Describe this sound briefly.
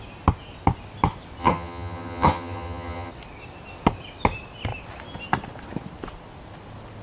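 Batoning: a wooden baton knocks sharply on the spine of a small full-tang carbon-steel bushcraft knife, driving the blade lengthwise into a dry oak log.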